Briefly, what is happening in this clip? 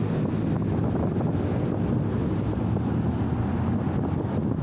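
Riding on a motorcycle: steady wind noise on the microphone over the engine and road noise.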